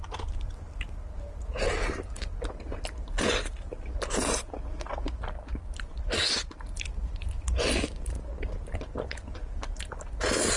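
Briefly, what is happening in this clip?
Close-up eating sounds of soft cream-filled sponge cake being bitten and chewed.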